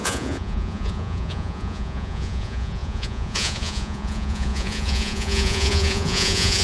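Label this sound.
coin slot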